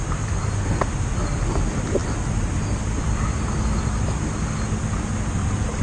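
Steady high-pitched chirring of insects with a low wind rumble on the microphone, a few faint clicks and a soft thump near the end.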